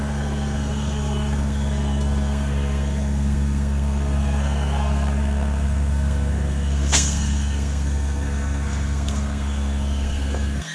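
A loud, steady low hum that starts and stops abruptly, with birds chirping faintly over it and one sharp click about seven seconds in.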